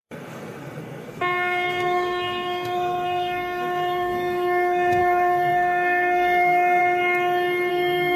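One long note held at a single steady pitch, rich in overtones, starting about a second in over a faint hiss: a sustained horn-like drone opening a devotional track.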